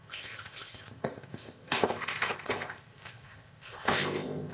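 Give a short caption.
Hard motorcycle saddlebag being unlatched and lifted off: a few short scrapes, clicks and knocks of the bag and its latches. A steady low hum sits underneath.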